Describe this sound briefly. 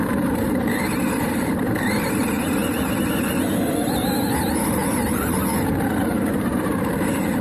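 HSP radio-controlled truck driving over grass, heard from a camera on its own chassis: a steady rattling rumble from the chassis and tyres, with the motor and gear whine rising and falling in pitch again and again as the throttle changes.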